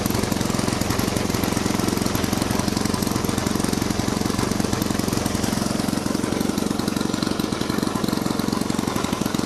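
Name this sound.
model aircraft engine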